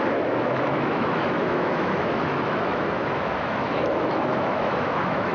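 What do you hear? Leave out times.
Snowbirds' Canadair CT-114 Tutor jets flying past, giving a loud, steady rushing jet noise that swells and eases a little over time.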